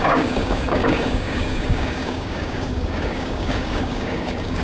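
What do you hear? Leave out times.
Wind rumbling on the microphone while riding, with scattered clicks and knocks from a mountain bike rolling over a dirt trail.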